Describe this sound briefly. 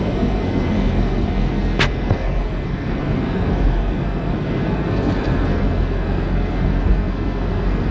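Volvo S60 driving, heard from inside the cabin: a steady rumble of road and engine noise.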